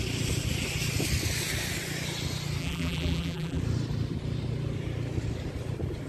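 Cars driving on a wet, slushy street: tyre noise on the wet asphalt swells and fades as they pass, over a steady low traffic hum.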